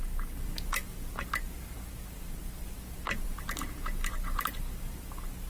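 A handful of faint, scattered light clicks from a steel hook pick working the pins inside a Scorpion CX-5 cylinder lock while the tension wrench is eased off to let an overset pin drop.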